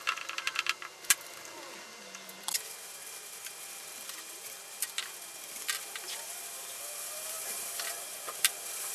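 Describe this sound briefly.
Blue painter's masking tape being pulled off the roll and pressed onto a steel bench vice: scattered crackles, clicks and light taps of tape and hands on metal.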